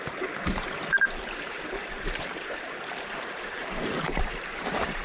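Small river flowing steadily, a soft even rush of water. About a second in come two brief high-pitched pips, and a little after four seconds one sharp click.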